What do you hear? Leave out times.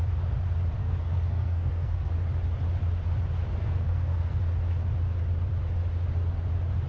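Pontoon boat's motor running steadily under way, a low drone over a wash of wind and water noise.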